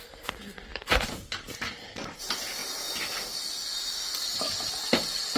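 Hard plastic clicks and knocks as the brush and dirty-water filter of a robot-vacuum dock are handled, the loudest a little over half a second in. From about two and a half seconds in, a sink tap runs in a steady hiss over the filter, with a few more knocks of the plastic part against the basin.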